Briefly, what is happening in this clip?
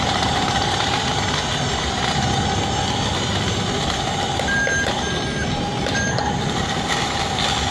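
Remote-control toy bulldozer (Yi Gong BC1046) running with a steady whine and scattered clicks.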